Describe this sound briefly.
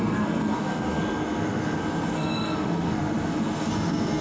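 Steady hum and hiss of operating-room equipment, with a few faint thin high tones coming and going.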